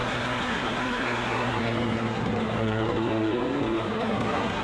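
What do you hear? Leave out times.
Electric motor and propeller of a Parkzone SE5a RC model plane heard through its onboard camera: a steady hum at a gentle cruise.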